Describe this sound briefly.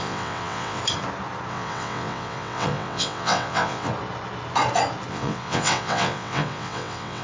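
Chapati-making kitchen sounds: metal tongs clinking against an iron tawa as a roti is turned and moved, and a wooden rolling pin knocking and rolling on a stone board, over a faint steady low hum.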